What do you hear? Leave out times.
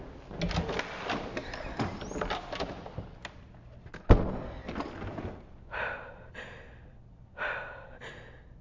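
A clatter of small knocks.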